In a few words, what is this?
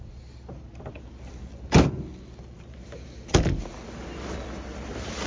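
truck hatch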